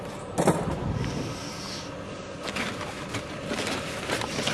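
Rummaging through a plastic trash can: papers rustling and things scraping and knocking against the bin, with a sharp knock about half a second in.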